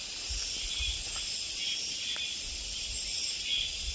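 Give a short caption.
A steady, high-pitched chorus of summer insects in the forest. Now and then it is joined by low wind rumble on the microphone.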